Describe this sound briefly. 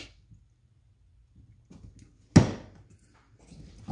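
Knocks and clicks from handling the shock's metal top cap and pick tool while O-rings are picked out of it.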